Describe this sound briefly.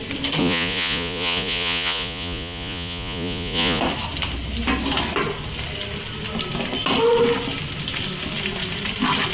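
Masala-coated chicken pieces frying in a wide metal pan with a steady sizzle, while a metal spoon stirs them, scraping and clicking against the pan at irregular moments.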